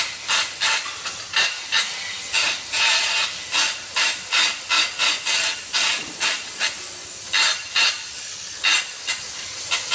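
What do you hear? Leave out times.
Flux-cored arc welding.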